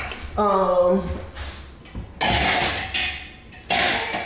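Metal pots, pans and lids clanking as they are handled and set down: four sharp knocks, each with a short ring.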